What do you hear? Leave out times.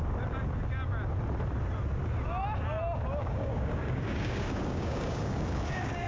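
Wind buffeting a helmet-mounted camera's microphone during a tandem parachute descent: a loud, steady rush with heavy low rumble.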